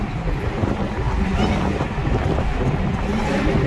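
Dodge Charger SRT Hellcat's supercharged V8 running at a steady cruise, heard from inside the cabin with the windows down under a steady rush of wind and road noise. The engine's low drone comes up more clearly near the end.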